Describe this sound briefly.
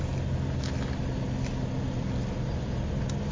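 Steady low hum inside a parked car's cabin, with a few faint short clicks from light handling while the two eat and drink.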